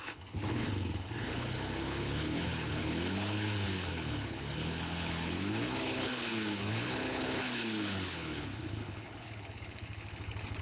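Honda four-wheeler's single-cylinder engine started on its electric starter, catching about half a second in, then revved four times and settling to a steady idle near the end. It runs a little clacky, which the owner puts down to pushrods that need adjusting.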